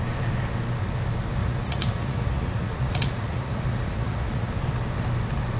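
Computer mouse clicks, in quick pairs about two and three seconds in and once more near the end, over a steady low hum.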